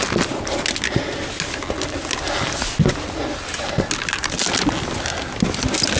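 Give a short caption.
Irregular knocks, scuffs and crackles of a hiker scrambling over rock: boots striking and scraping stone, with clothing and gear rustling.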